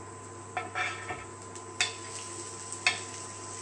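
Wooden spatula scraping sliced leeks and grated carrot off a plate into a frying pan of hot olive oil, the vegetables sizzling as they land, with a sharp knock of spatula on plate about once a second.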